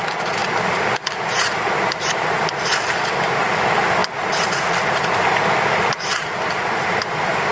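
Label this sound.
ferro rod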